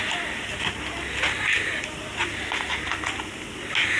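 Hard plastic parts of a children's projector drawing table being handled and fitted together, giving irregular clicks and knocks. The loudest knock comes about four seconds in.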